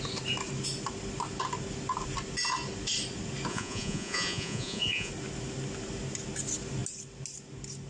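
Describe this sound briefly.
Metal spoon scraping and knocking against a yogurt cup and a ceramic bowl, many small irregular clicks as yogurt is scooped into the bowl.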